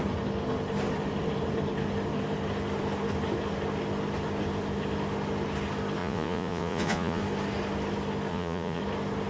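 Steady low electrical hum with a faint higher tone above it. A brief scuffle of a water monitor flinging sand on its log comes right at the start, and a few faint clicks follow, one about half a second in and two about six and a half seconds in.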